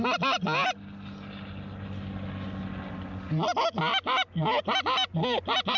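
Canada goose honks and clucks blown on a hand-held goose call, calling to geese working the decoys: a run of three notes, then about eight rapid notes from about three and a half seconds in.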